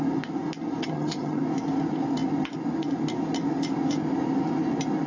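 Hammer blows on a hot quarter-inch round steel bar, bending it over the horn of an anvil into a hook. The blows are light, sharp and uneven, about three a second, over a steady low hum.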